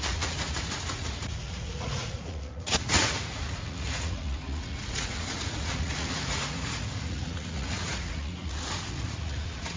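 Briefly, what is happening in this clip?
Thin plastic bag crinkling and rustling as a kitten pounces on it and bats it about.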